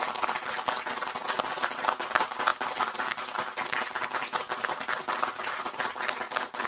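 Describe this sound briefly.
Applause.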